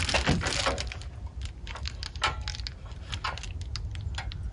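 Light clicks, knocks and rustling from a small butane heater being handled and its controls worked, with one sharper click about halfway through.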